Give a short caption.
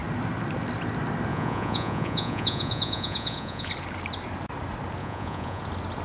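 Steady open-air haze of wind and water, over which a small bird sings short rapid trills several times.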